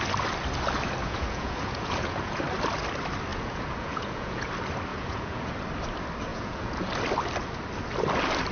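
Flowing stream water rushing and sloshing close to the microphone as otters swim through the shallows, with a few louder splashes in the last few seconds.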